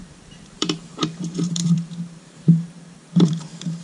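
Ratchet and 8 mm socket clicking and knocking irregularly against the oil filter cover bolts of a Kawasaki KFX 450R engine as the bolts are loosened.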